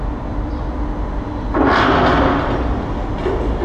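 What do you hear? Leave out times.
Drive-on scissor car lift being lowered in a service workshop: several loud bursts and short high hisses of air over a steady hum, with a cluster of clanks and clatter later on.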